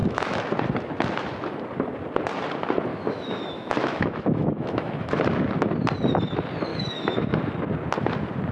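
Many fireworks going off at once: a dense, continuous barrage of bangs and crackling. Over it, high whistles fall in pitch a few times, near the start, about three and a half seconds in and again around six and a half seconds in.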